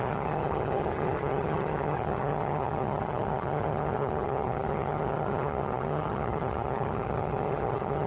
Grevenbroich, Germany - How mine machinery sounds from half a kilometer